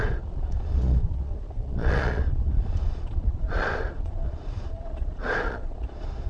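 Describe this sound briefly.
A cyclist breathing hard and evenly while riding.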